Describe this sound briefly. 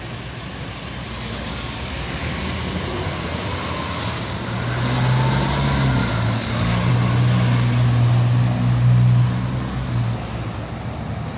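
City street traffic driving past.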